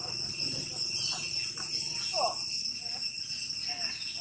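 Steady high-pitched insect chorus drones throughout, with a few faint, short gliding calls over it, one falling call about halfway through.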